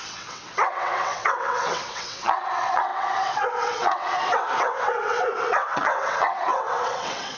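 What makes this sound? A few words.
dog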